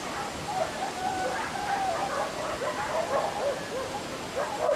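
Many short, faint animal calls, chirps and yelps, over a steady outdoor hiss, with one louder call near the end.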